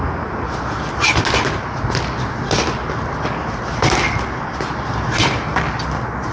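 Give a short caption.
Punches and kicks striking a small hanging bag.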